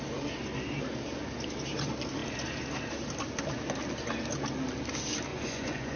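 Shallow water splashing and dripping in a plastic tub as a bearded dragon is bathed by hand, with small scattered splashes.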